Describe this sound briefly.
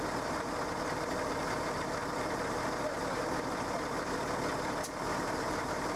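Deutz-Fahr tractor's diesel engine idling steadily.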